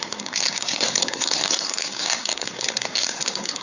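Clear plastic bag crinkling as the squishy toy sealed inside it is squeezed and handled: a dense run of quick crackles, loudest in the middle.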